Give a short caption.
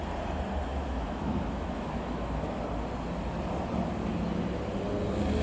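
Sikorsky S-92A twin-turbine helicopter flying past.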